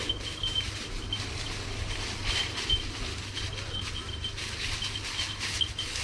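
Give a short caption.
Rustling and crackling of brush and dry undergrowth as people move through woodland cover.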